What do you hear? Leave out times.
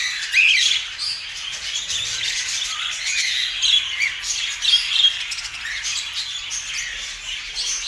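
A group of caged cockatiels chirping and squawking, a continuous chatter of many short overlapping calls.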